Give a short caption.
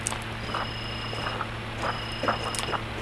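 Sticks being handled and laid on a small campfire, with scattered snaps and clicks.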